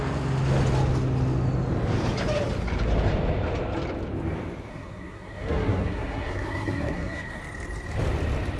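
Heavy military-style trucks' engines running and rumbling as they drive past on dirt, with a thin high steady tone held through the second half and a short sharp knock near the end.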